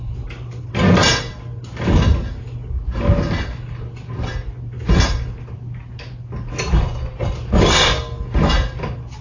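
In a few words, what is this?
ceiling fan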